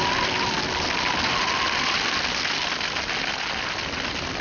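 Hailstones falling steadily on grassland, a dense hiss of many small impacts, with a thin, slightly wavering tone underneath.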